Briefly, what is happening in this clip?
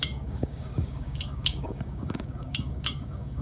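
About nine irregular, sharp clicks.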